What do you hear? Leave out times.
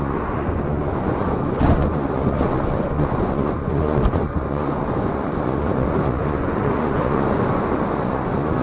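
Steady wind noise buffeting the microphone of a motorcycle-mounted camera at road speed, mixed with the motorcycle's running and road noise.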